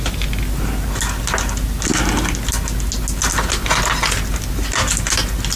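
Scattered light clicks and small knocks as a monitor's power-supply circuit board and its sheet-metal chassis are handled and lifted apart by hand, with small parts set down on the bench mat. The sharpest click comes about four and a half seconds in.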